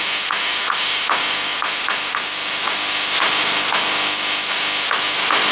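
Metal utensils clinking against a stainless steel bowl while a thin sauce is stirred: faint, sharp clinks about two or three a second at first, sparser in the second half.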